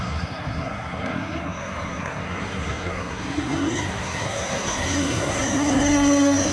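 Electric motor and propeller of a Multiplex AcroMaster Pro RC aerobatic plane whining in flight, its pitch shifting with throttle, growing louder about five and a half to six and a half seconds in as the plane comes closer.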